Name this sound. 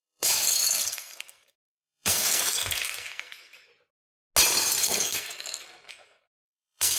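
breaking glass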